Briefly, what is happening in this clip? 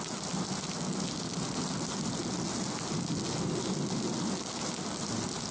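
Heavy tropical rain pouring steadily onto the railway track, its ballast and the trackside fittings, a dense even hiss.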